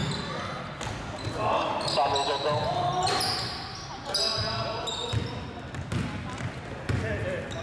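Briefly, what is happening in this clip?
Basketball bouncing on a hardwood court during play in a large gym hall, with sneakers squeaking and players' voices calling out.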